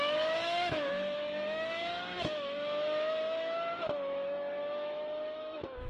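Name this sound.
car engine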